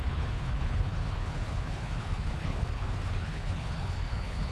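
Wind buffeting the phone's microphone: an uneven low rumble over a steady hiss, with a faint thin high tone near the end.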